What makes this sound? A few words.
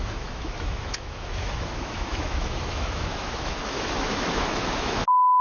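surf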